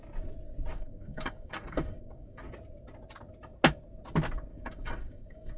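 A person moving about and handling objects: scattered knocks and clicks, irregular, over a faint steady hum.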